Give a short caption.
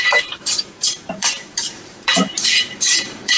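Kitchenware clinking and scraping as sautéed onions are scraped out of a pan onto flaked salt cod in a clay dish.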